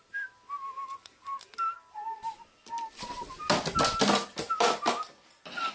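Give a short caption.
Short, wavering whistled notes, repeated throughout.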